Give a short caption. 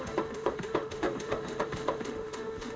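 Singer Confidence computerized sewing machine stitching a decorative stitch (stitch 71) through fabric: a steady motor hum under rapid, even needle strokes.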